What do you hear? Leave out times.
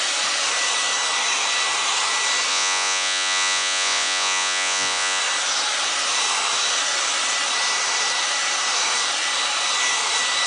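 Handheld hair dryer blowing steadily.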